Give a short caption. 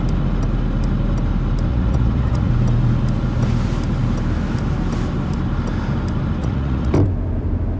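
Taxi cab interior while driving.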